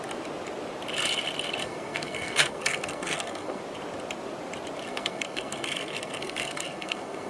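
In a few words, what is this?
elk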